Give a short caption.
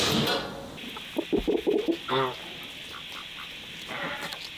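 Tomato sauce simmering and sizzling in a pan with a steady hiss, broken by several loud sudden clattering sounds.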